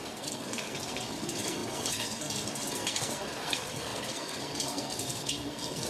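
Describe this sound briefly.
Radio-controlled model trucks and construction machines at work, with steady clicking and rattling throughout and voices chattering in the background.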